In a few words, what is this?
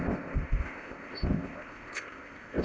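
kayak paddling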